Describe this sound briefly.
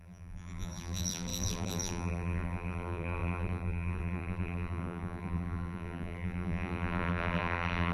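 Boeing 787-8 airliner passing low overhead on approach with its landing gear down.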